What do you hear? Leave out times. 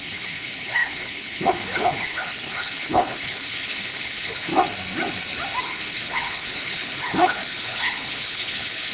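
Steady hiss of steam from a standing narrow-gauge steam locomotive, CFI 764.431, with a dog barking on and off about a dozen times over it.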